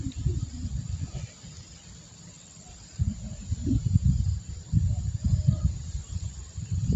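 Wind buffeting the microphone in uneven gusts, easing briefly about one and a half seconds in, over a steady high-pitched insect chorus.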